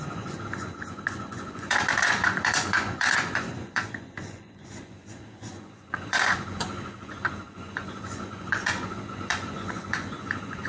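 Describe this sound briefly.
Light clicks and taps as a ribbed seashell is brushed with paint and shifted on a wooden tabletop.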